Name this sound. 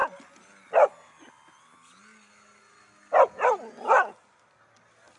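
dog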